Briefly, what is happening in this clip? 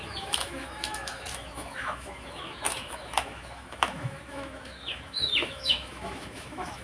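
Eating sounds: chewing and wet lip smacks as chicken meat is pulled off the bone by hand and eaten, heard as a scatter of small clicks.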